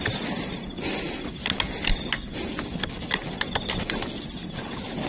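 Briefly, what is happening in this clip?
Insects trilling in a steady high pitch.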